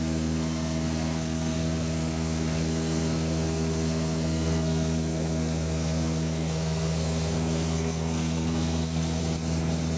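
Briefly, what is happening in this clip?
Single-engine light aircraft's piston engine and propeller running steadily, heard inside the cabin during the climb after takeoff, with rushing air noise over it.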